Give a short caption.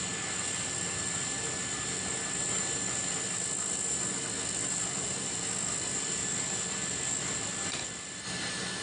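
Ball bearing spun by a compressed-air jet at about 7 bar.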